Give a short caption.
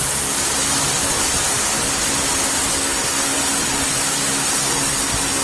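70 W SPI fiber laser marking machine engraving deep into copper: a steady hiss from the beam ablating the metal, over a faint low steady hum. Late on the hiss loses its top end and gets slightly quieter.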